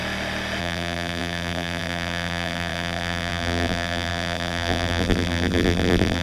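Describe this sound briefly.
Proxxon Super Jigsaw, a small electric crafter's jigsaw, running steadily as its blade saws through a dried gourd shell.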